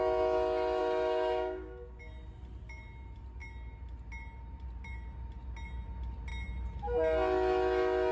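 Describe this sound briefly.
Leslie RS-3K three-chime locomotive horn sounding a grade-crossing sequence: two long blasts, a short one, a long one and a final short one. A crossing bell dings steadily between the blasts.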